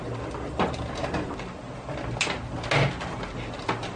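Plastic clicks and knocks from a 24-pin ATX power cable being handled and pushed into its motherboard socket: a few small taps and one louder click about three seconds in.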